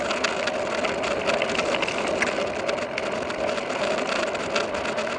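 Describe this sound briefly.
Mountain bike rolling along a gravel dirt trail.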